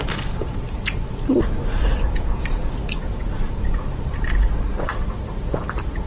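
Close-up chewing and biting of crawfish and crab meat, with small crunches and clicks. Partway through comes a sip from a glass mug.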